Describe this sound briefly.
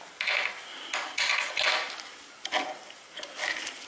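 Metal tools scraping, clicking and tapping against a carburetor as its fuel inlet and throat are probed and cleaned with a thin metal rod.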